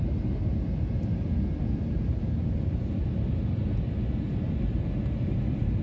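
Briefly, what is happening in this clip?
Steady low rumble of engine and airflow noise inside the cabin of an Airbus A320neo descending on approach, heard from a window seat, with a faint steady whine above it.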